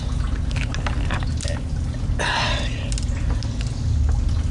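Rubber radiator hose being lifted and worked by hand to drain the last coolant: scattered small creaks, clicks and scrapes, with a brief rustling rush about two and a half seconds in, over a steady low hum.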